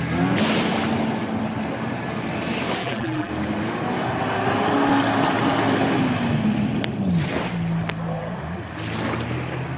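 Kawasaki Ultra 310LX jet ski's supercharged four-cylinder engine running hard through tight turns, its pitch rising and falling, with the hiss of spray and water. About seven and a half seconds in the engine pitch drops and settles lower and steadier.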